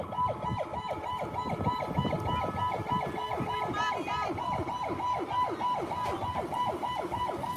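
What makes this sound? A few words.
police siren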